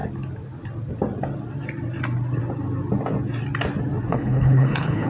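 Paper being folded and creased by hand on a plastic mat: scattered light clicks and rustles at an uneven pace, over a steady low hum.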